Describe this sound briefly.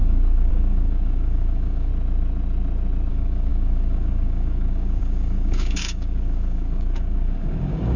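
Inside the cab of a Ford Transit 2.4 TDCi diesel van while driving: steady low engine and road rumble, which the driver, listening for a fault after smelling diesel, finds all right.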